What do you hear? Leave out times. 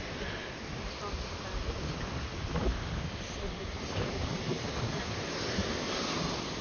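Ocean surf breaking and washing up the beach, with wind buffeting the microphone in a steady low rumble.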